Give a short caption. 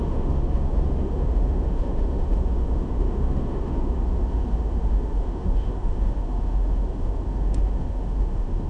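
A car's engine and tyre noise, heard from inside the cabin as a steady low rumble while driving.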